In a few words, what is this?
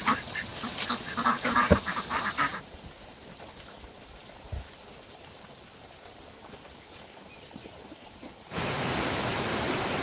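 duck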